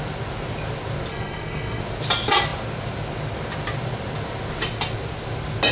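Stainless steel containers and a lid knocking and clinking as they are handled: a few sharp metal knocks, the loudest about two and a half seconds in and another about five and a half seconds in, over a steady low hum.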